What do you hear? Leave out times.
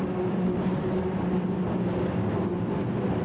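Electric Lisbon tram running on its rails, heard from the driver's cab: a steady motor hum with wheel and rail noise.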